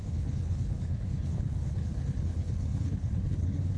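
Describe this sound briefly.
Kawasaki KVF 750 Brute Force ATV's V-twin engine running steadily at low revs while the quad moves slowly, with a few gentle rises in pitch as the throttle opens.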